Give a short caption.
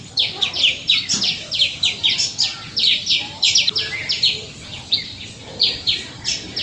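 Rapid, high-pitched chirping calls.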